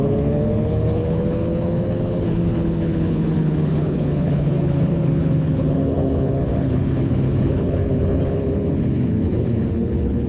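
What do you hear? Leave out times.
Motorcycle engine running on the move, its pitch rising and falling as the throttle opens and eases off, over a steady low rumble.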